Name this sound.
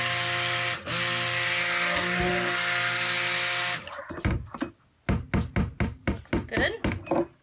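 stick blender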